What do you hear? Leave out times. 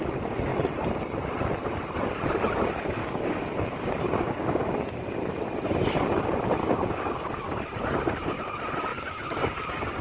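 Motorbike engine running on the move with road noise, heard from the pillion seat.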